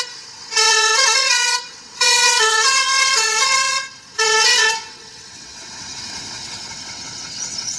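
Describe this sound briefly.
Tata truck's diesel engine running as it moves off.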